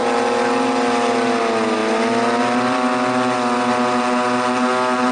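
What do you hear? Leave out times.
Rotors of the JTARV quadcopter in flight, a steady loud buzzing whine with several pitches stacked together.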